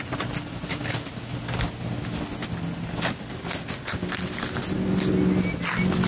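Soft, irregular footsteps and shoe scuffs on asphalt, with a faint low hum joining about four seconds in.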